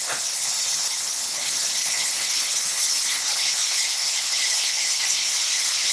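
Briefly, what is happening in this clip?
Vertical band saw running and cutting mango wood beams.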